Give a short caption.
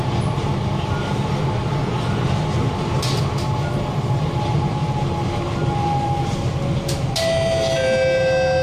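Interior running noise of a Kawasaki–CRRC Sifang C151C electric metro train: a steady loud rumble of the car on the track.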